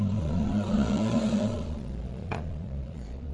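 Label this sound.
knife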